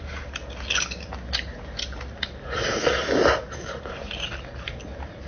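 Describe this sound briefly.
Close-miked eating sounds from roasted beef bone marrow.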